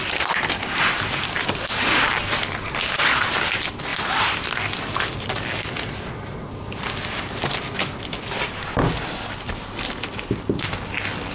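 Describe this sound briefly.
Clinks, taps and scrapes of hand tools working candy on a work surface during handmade hard-candy making.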